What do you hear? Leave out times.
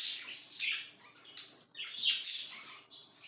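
Budgerigars chirping: a near-continuous run of short, high chirps one after another, with brief gaps between clusters.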